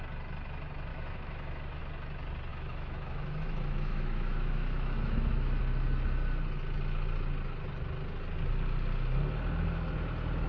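Ute's engine running at low revs, growing louder about three and a half seconds in as it reverses slowly, with the revs rising and falling.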